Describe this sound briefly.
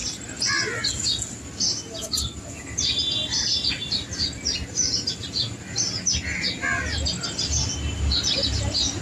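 Many small birds chirping and calling at once, a dense run of short, quick chirps throughout, over a low steady background rumble.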